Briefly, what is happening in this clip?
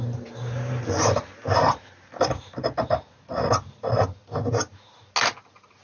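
Hand filing.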